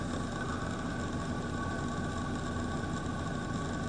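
A steady low hum with faint hiss and a few faint steady tones; there is no distinct event.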